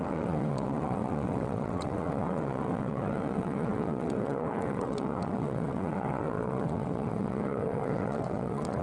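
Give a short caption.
Twin-engine Airbus helicopter flying overhead: steady engine and rotor noise with a constant whine.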